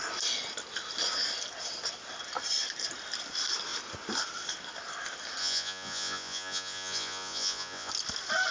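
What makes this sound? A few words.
rooster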